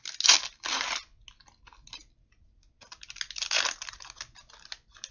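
A 2020 Panini Mosaic football card pack's wrapper being crinkled and torn open by hand. Two short bursts come near the start and a longer, louder stretch of tearing about three and a half seconds in, with small clicks between.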